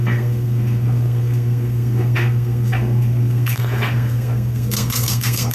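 Sears/Lasko Turn of the Century ceiling fan running on low speed in reverse, its motor giving a steady low hum with a few faint ticks. About four and a half seconds in comes a quick run of rattling clicks from the speed pull chain being handled.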